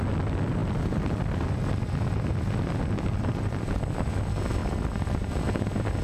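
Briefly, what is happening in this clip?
DJI Phantom quadcopter's four motors and propellers running steadily in flight, heard through the GoPro mounted on the drone itself, with a faint steady high whine and wind buffeting the microphone.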